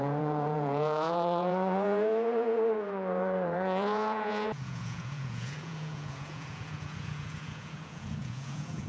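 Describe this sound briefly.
Rally car engines at full throttle, revving up and dropping back through quick gear changes as the cars drive past.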